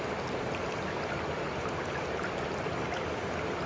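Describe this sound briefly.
Steady running water of a stream, an even rushing with scattered small droplet ticks, with a faint steady tone underneath.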